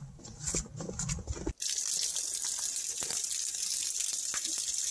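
Low rumble with a few light knocks that cuts off abruptly under two seconds in. Then a steady hiss of running, splashing water, as from a spring's outflow, with scattered small clicks and knocks.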